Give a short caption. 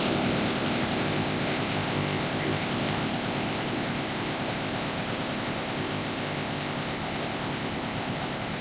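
Water overflowing a dam, a steady, even rush that does not change.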